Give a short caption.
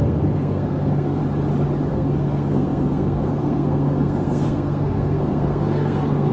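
Room tone: a steady low hum over a dull rushing noise.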